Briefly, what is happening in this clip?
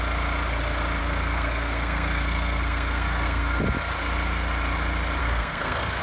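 Engine running steadily to power a trailer-mounted FARMA hydraulic log crane, with the hum of its hydraulics as the boom and grapple move.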